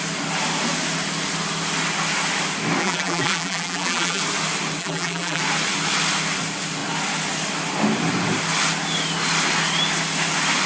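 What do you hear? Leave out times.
Steady drone of a fire engine's engine running its pump, under the hiss of a hose stream spraying water onto a smouldering car's engine compartment. The spray noise swells and dips as the nozzle moves.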